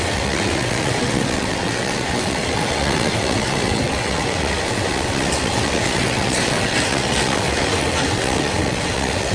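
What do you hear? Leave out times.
Loaded BOXN open freight wagons of a goods train rolling past at speed.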